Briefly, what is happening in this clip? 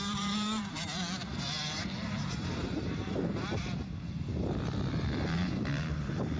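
Motocross bike engine working hard, its pitch rising and falling again and again as the throttle is opened and shut.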